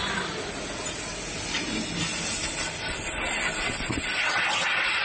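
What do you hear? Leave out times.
Gas welding torch flame hissing steadily as a filler rod is melted onto the joint of a stand fan's pole and metal base, with a few sharp metallic clicks and knocks along the way.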